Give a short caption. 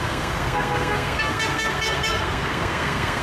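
Steady road-traffic noise from a busy city boulevard, with motorbikes and cars passing.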